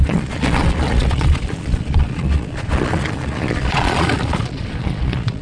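Dry red dirt chunks crushed and crumbled by hand, crunching and crackling as lumps and grit fall onto a pile in a water-filled steel pot, with a thicker burst of crackling about three and a half seconds in.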